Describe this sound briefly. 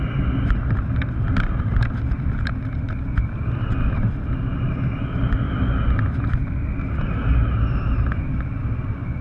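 Wind buffeting the microphone of a GoPro carried aloft on a kite: a loud, rough rumble throughout, with faint wavering whistle-like tones above it and scattered clicks.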